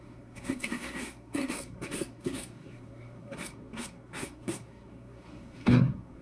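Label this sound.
shoe brush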